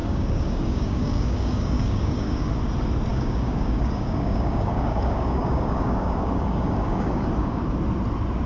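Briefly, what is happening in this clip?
Steady rumble of wind on a handlebar-mounted camera microphone while cycling, mixed with road traffic from cars in the neighbouring lanes.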